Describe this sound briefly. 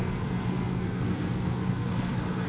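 Ferry's engine running at a steady cruising pitch, a low hum under the rush of water and air on deck.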